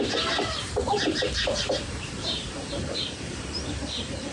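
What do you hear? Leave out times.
Small birds chirping in short high calls.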